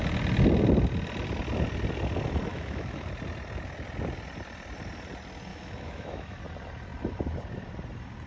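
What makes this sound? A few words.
excavator engine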